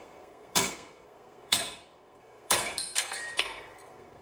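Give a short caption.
Hand hammer driving a drift through the punched hole in a hot 1-inch square steel bar on an anvil, opening it out to half an inch.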